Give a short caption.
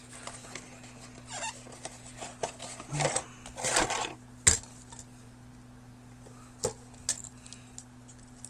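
Plastic packaging and a cardboard model box being handled: short crinkling rustles and scattered clicks and taps.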